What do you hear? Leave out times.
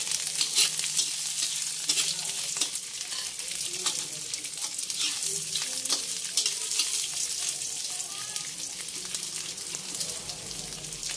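Dried white anchovies sizzling in hot oil in a steel wok, with a metal ladle scraping and clicking against the pan as they are stirred.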